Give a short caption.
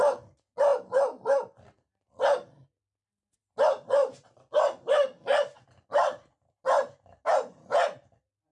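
Corgi puppy barking at visitors: sharp, high barks in quick runs of several at a time, around thirty in all, with two short pauses.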